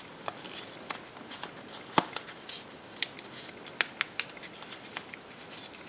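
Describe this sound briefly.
Small folded slips of paper being unfolded and smoothed flat by hand: crisp crinkling and rustling broken by many sharp paper crackles and clicks.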